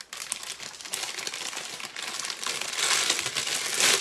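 Plastic LEGO parts bags crinkling as they are handled, a steady crackle that gets louder in the last second and a half.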